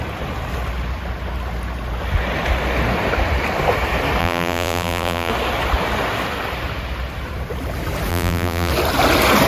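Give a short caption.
Small waves lapping and washing onto a pebbly shoreline, over a low rumble of wind on the microphone.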